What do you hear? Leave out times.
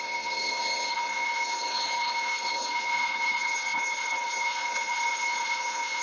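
Handheld trim router with a 5 mm round-over bit running at a steady high whine while it rounds over the edges of a merbau hardwood block.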